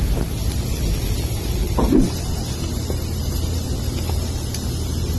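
Fork turning shrimp on a hot ridged grill, with one brief knock about one and a half seconds in over a steady low background rumble.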